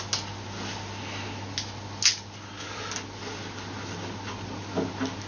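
Scattered light clicks and scrapes of a craft knife trimming a vinyl decal around a hole in a wooden pinball cabinet, with one sharper click about two seconds in. A steady low hum runs underneath.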